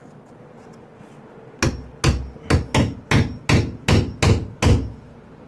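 Hammer tapping wooden shims in between a door jamb and the wall framing: about nine sharp strikes, two or three a second, starting about one and a half seconds in.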